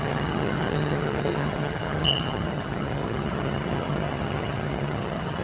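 Steady traffic noise with a low engine hum, and one short high-pitched chirp about two seconds in.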